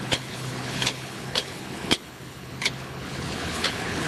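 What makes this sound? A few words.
wok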